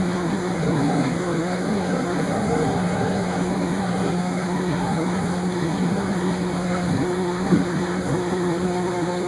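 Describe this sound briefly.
Steady low electrical hum over a faint hiss.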